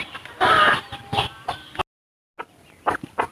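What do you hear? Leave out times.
Chickens clucking.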